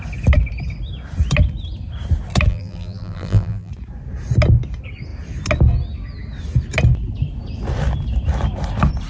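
Steady chopping, one sharp strike roughly every second, with small birds chirping between the strokes.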